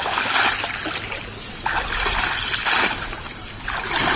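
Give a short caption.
Pond water splashing and sloshing as a conical bamboo fish trap is plunged into shallow muddy water and a wading person works it by hand.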